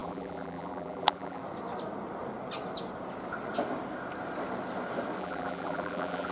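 A Tobu 500 series Revaty electric train running toward the listener on a curve: a steady running hum that grows a little louder, with one sharp click about a second in and a few bird chirps.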